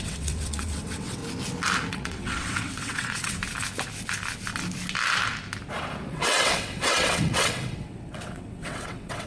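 Dry-roasted peanuts rubbed between the palms on a steel plate, a dense dry crackling rustle of their papery skins flaking off. A few louder swishes come between about four and a half and seven and a half seconds in, as the plate is handled to shake the loose skins apart.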